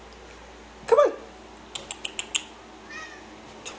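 A domestic cat meows once, a short call that rises and falls, about a second in. A quick run of light clicks follows, then a faint higher call near the end.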